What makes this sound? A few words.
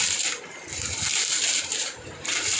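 plastic wrapping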